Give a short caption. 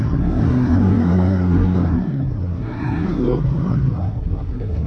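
Can-Am Maverick X3's turbocharged three-cylinder engine heard from the cockpit while driving a dirt trail, its pitch rising and falling over and over as the throttle is worked.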